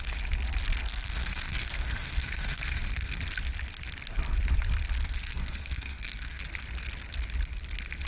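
Skis sliding and scraping over packed snow, a steady hiss full of small crackles, with a low rumble of wind buffeting the microphone that swells briefly about halfway through.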